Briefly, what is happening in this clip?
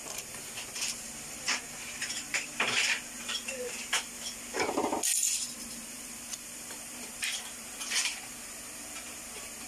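Scattered light metallic clicks and taps as a soldering iron is worked on a TV circuit board, desoldering a pair of components, over a steady low hum.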